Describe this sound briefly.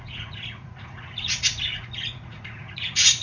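Pet budgerigars chirping: short, sharp high calls coming irregularly and in quick clusters, over a low steady hum.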